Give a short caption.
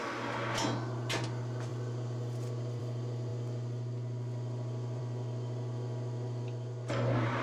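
Metal lathe running with a steady motor hum while turning a billet aluminium part.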